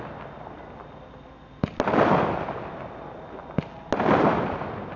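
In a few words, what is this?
fireworks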